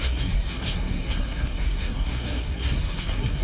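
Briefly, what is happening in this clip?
Empty goods wagons and the brake van of a departing freight train rolling over the rails, wheels clacking over the joints. The sound fades slowly as the train pulls away.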